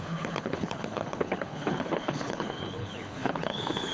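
Fireworks display: aerial shells bursting in a quick, uneven run of sharp bangs and crackles. A high whistle sounds for about a second near the end, falling slightly in pitch.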